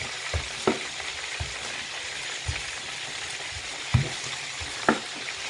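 Wooden rolling pin rolling out pizza dough on a counter, giving a few soft, irregular knocks over a steady hiss.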